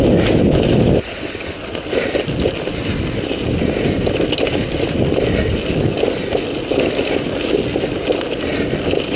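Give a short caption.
Mountain bike ridden over a rough, rutted dirt track, recorded on a helmet camera.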